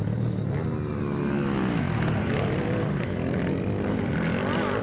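Motocross dirt bikes revving hard as they pass close by on the track, the engine pitch dropping and climbing several times as the riders shift and get back on the throttle.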